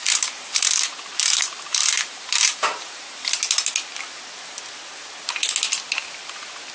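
Hand ratchet clicking in repeated short bursts of rapid clicks as it is swung back and forth, running down and tightening the valve cover bolts.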